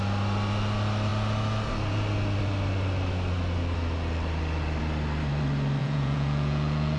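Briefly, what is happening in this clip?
Triumph Trident 660's inline three-cylinder engine pulling under way, its pitch climbing in steps as the bike accelerates through the gears.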